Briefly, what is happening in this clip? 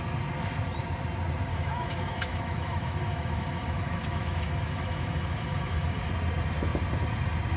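Street traffic.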